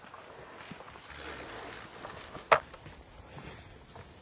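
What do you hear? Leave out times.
Two bull moose sparring, their antlers clashing.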